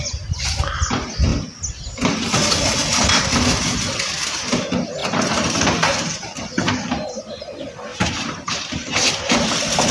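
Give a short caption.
Aluminium bi-fold door panels being slid along their track and folded shut by hand: a steady rolling rumble with a few sharp clicks as the panels and hinges meet.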